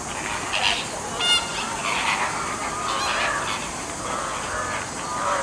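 A flock of flamingos calling, many short honks overlapping one another.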